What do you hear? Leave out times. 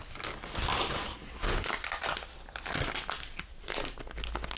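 Plastic packaging crinkling as hands handle and open a clear plastic sleeve, in stretches of crinkling with short pauses and occasional sharp clicks.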